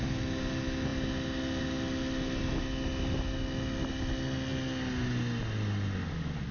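1975 Johnson Sea-Horse 6 hp two-stroke outboard motor running steadily at full throttle, then slowing about four and a half seconds in, its pitch falling to a lower, slower run.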